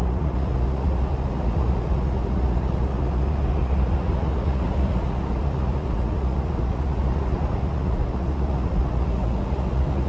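Steady in-cab drone of a lorry cruising at motorway speed: engine and tyre-on-road noise, an unchanging low rumble.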